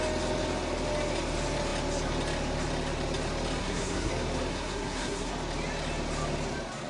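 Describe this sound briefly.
Fendt 311 Vario tractor running, heard from inside the cab.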